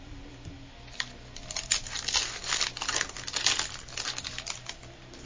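Foil wrapper of a trading-card pack crinkling and tearing as it is ripped open by hand, a dense run of crackles that is busiest in the middle of the stretch.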